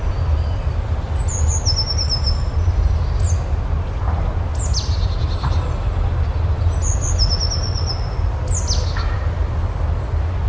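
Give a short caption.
Asian fairy-bluebird calling.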